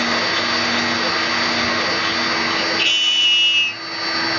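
CNC router spindle with a 1/8-inch bit milling acrylic, running steadily at 15,000 rpm and cutting cleanly without melting the plastic. About three seconds in the cut turns to a high-pitched squeal for about a second, then briefly drops away before the steady cutting noise returns.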